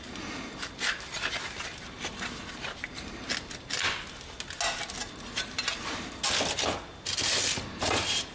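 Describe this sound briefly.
Painted sheet-metal parts of a toy cement mixer being taken apart and handled: irregular clinks, taps and scrapes of thin metal and plastic pieces against each other and the bench.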